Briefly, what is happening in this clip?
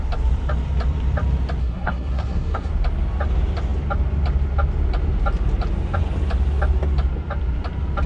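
DAF lorry's diesel engine running at low speed in the cab, a steady low rumble, with a rapid, even ticking repeating through it.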